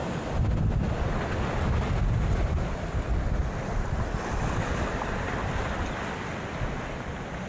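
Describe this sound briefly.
Floodwater and waves washing steadily through a breached embankment.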